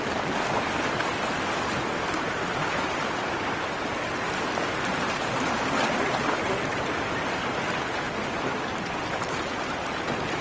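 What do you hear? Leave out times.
Small sea waves washing steadily against a rocky shore, an even hiss of water with no pauses.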